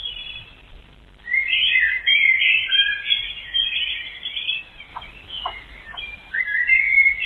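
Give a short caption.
Songbirds singing, many short high chirps and trills overlapping almost without a break.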